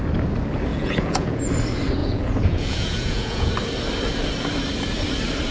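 Mountain bike riding along a dirt trail: a dense low rumble with irregular thumps from tyres and bike on the ground. A steady higher hiss joins about two and a half seconds in.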